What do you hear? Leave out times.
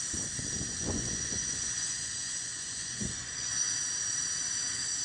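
TurboTorch brazing torch flame burning with a loud, steady hiss while it heats a copper water pipe joint being brazed with filler rod.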